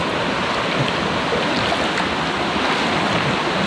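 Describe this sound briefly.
Steady rushing of flowing water.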